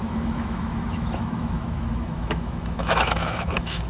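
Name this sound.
screwdriver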